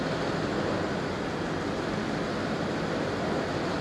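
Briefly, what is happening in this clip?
Steady background noise: an even hiss and hum with no distinct events.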